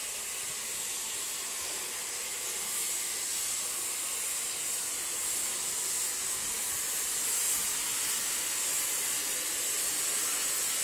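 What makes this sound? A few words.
steam locomotive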